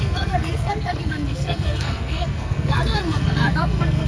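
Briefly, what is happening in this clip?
People talking over a steady low rumble.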